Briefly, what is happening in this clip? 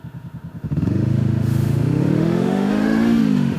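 Motorcycle engine idling with a steady pulse.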